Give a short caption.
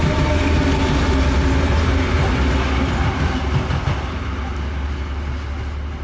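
Diesel locomotive hauling a long train of open freight wagons past, engine running with a low rumble and the wagons rolling on the rails.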